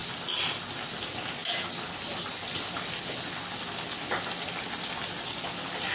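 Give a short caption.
Pork hocks (adobong pata) frying in a wide aluminium wok as the sauce cooks down, a steady sizzle throughout.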